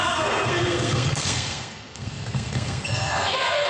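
Players' voices calling out in a large, echoing sports hall, over repeated thuds of a large inflatable fitball and footsteps on the court floor. A sharp slap of an impact comes about one and a half seconds in.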